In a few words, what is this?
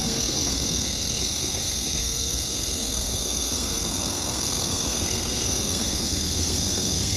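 cicada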